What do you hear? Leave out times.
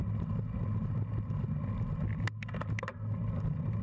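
Steady low rumble of wind buffeting and road vibration on a bike-mounted camera's microphone, riding in a pack of racing bicycles on a dirt road.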